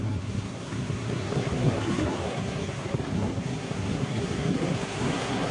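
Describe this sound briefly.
Wind buffeting the microphone over the steady wash of small waves in shallow surf.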